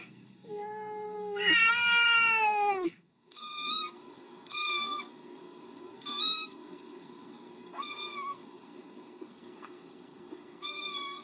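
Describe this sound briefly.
Cats meowing in three abrupt changes of recording. First come rapid, overlapping meows.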